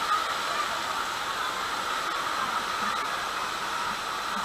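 Steady hiss of water spraying and splashing from a water-park play structure.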